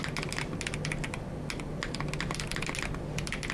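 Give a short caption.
Fast, continuous typing on an Exclusive E8.5 tenkeyless mechanical keyboard with Holy Panda tactile switches: a dense stream of key clacks.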